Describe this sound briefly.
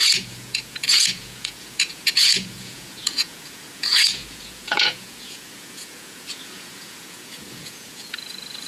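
Steel kitchen knife blade drawn again and again through a Baco Sharpix tungsten-carbide pull-through sharpener, each pass a short scraping rasp.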